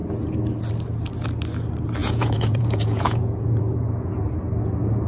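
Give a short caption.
Steady low hum of an idling vehicle engine.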